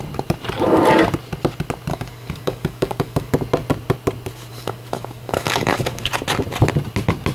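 Fingernails tapping and clicking lightly on a book, several taps a second, with two brief rustles of paper pages, about a second in and again near six seconds.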